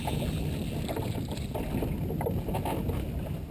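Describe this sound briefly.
Low, steady rumble of wind and water around a small open fishing boat on the bay.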